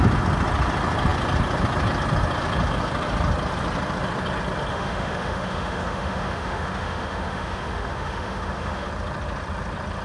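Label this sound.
truck engine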